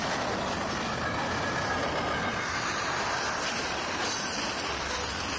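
CSX freight train Q439's cars rolling past at speed, a steady loud rush of steel wheels on rail.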